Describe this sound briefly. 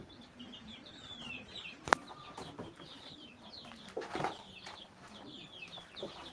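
Chickens clucking.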